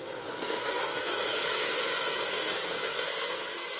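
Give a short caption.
Radio-controlled scale Eurocopter Lama model helicopter with a jet turbine engine, flying: a steady high turbine whine over the noise of the rotors.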